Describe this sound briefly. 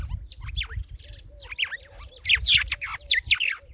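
Small birds chirping and twittering in rapid, dense bursts, with a low rumble underneath.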